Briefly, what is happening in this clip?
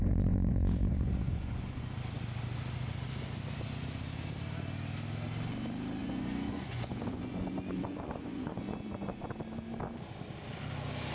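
Big V-twin touring motorcycles running on the road. The engines rise in pitch in steps as they accelerate and shift up through the gears, and there is a steady stretch at cruising speed. The sound cuts abruptly between shots.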